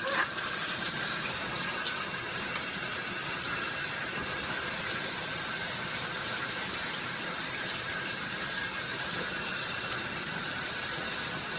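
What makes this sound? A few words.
water tap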